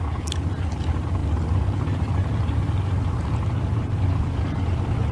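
Drag-racing dragster engines idling at the starting line, a steady low rumble.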